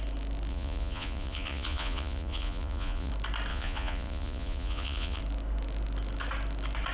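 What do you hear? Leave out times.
Computer keyboard typing in short bursts of quick key clicks, with pauses between bursts, as a user name and password are entered.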